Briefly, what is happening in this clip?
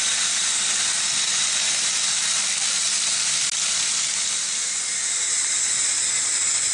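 Märklin H0 model trains running on metal M-track.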